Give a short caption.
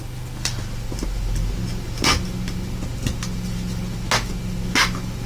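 Bone folder pressing and rubbing a crease into folded magazine paper, with three sharp clicks.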